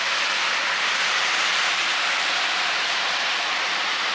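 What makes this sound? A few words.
ambient noise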